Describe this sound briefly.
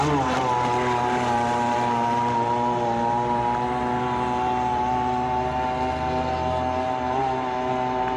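The 22.5cc Zenoah two-stroke petrol engine of a radio-controlled model racing boat running hard with a steady, high engine drone.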